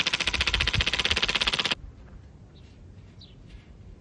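Impact wrench hammering rapidly as it drives a screw-in ground anchor into the dirt, stopping abruptly about one and a half seconds in. A few faint bird chirps follow.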